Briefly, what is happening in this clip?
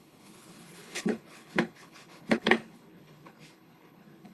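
Cordless drill driving 1¼-inch pocket-hole screws into pine in short whirring bursts, broken by sharp clicks and knocks of the bit, screws and wood being handled.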